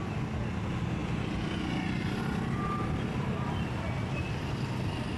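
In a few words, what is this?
motorcycle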